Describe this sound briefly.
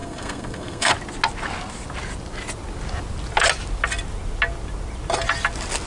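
Two-handled clamshell post hole digger jabbed down into a post hole again and again, its steel blades chopping into packed dirt and roots with a series of short, sharp thuds at uneven intervals.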